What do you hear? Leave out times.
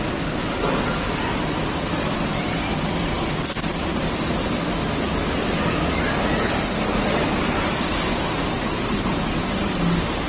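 A cricket chirping in a regular rhythm of short, evenly spaced high chirps, over a faint steady hiss.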